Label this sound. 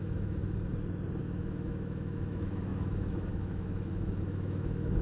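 motorcycle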